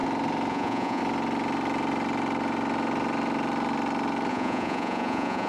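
Longtail boat's engine running very loud and steady, heard from on board, with no change in pitch.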